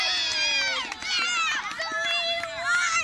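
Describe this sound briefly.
Several children's high voices shouting and calling out across an open playing field, overlapping, with a few drawn-out yells.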